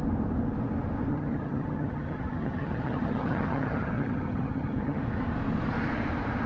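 Steady road and engine noise of a car driving, a low rumble with a hiss that swells briefly twice, about three and six seconds in.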